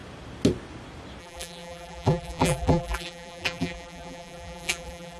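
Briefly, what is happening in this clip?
Rubber stamp mounted on a clear block being tapped onto an ink pad and pressed down onto paper on a wooden tabletop: a string of irregular sharp knocks and taps, some coming in quick pairs and triples.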